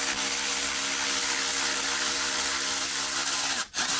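Cordless Milwaukee Fuel ratchet spinning a nut off the outdrive's water pump housing: a steady motor whine for about four seconds, then a second short burst near the end.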